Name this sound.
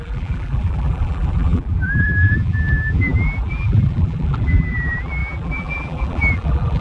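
whistling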